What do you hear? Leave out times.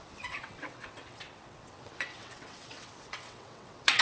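Scattered metallic clinks and clicks of hand tools on rear drum brake hardware as the brake shoes are taken off, with a few louder clanks late on.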